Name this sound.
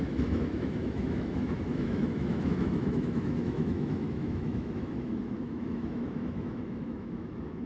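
freight train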